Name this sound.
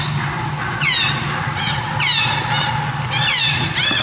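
animal call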